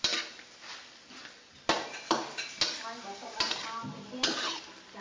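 Metal spatula stir-frying frog meat and basil in a metal pan, clanking sharply against the pan about six times over the sizzle of the frying food.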